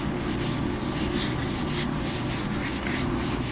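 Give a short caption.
A stack of baseball cards being thumbed through by hand, card edges sliding and flicking past each other in a run of soft quick ticks.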